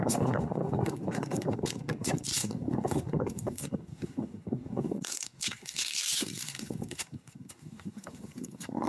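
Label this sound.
chainsaw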